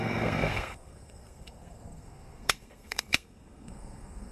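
A man's low frustrated growl lasting about a second, then quiet outdoor background with a few sharp clicks about three seconds in as fishing tackle is handled at the tackle bag.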